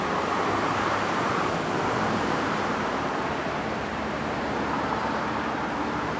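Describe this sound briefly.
Steady rushing noise of distant road traffic and a passing diesel-hauled train, heard from far off, swelling slightly a couple of times.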